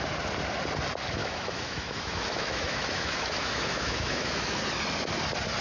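Heavy rain and running floodwater on a flooded street: a steady watery hiss. It grows a little louder in the second half as a truck drives through the deep water, pushing up a splashing wave.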